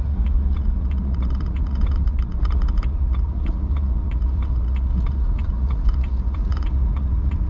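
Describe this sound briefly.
BMW roadster driving on the road: steady low engine rumble with tyre and wind noise, the engine note rising and falling a few times with speed and gear changes.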